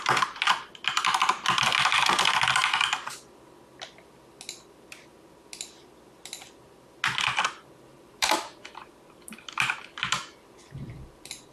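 Typing on a computer keyboard: a quick run of keystrokes for about four seconds, then scattered single clicks of keys and buttons.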